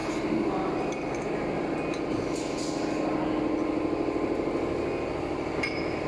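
A few light metallic clinks as an aluminium mould plate is handled and seated on its locating shaft in a cup filling and sealing machine, the clearest one near the end, over a steady mechanical hum.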